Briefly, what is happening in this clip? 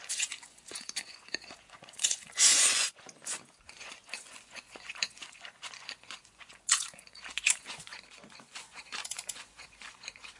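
A person slurping spicy cold bibim-guksu noodles with aged kimchi and chewing them with crunchy bites.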